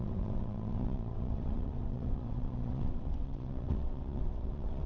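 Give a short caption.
Alfa Romeo 147's engine heard from inside the cabin while it is driven hard around a circuit. The revs climb and drop back several times, over steady road and tyre rumble.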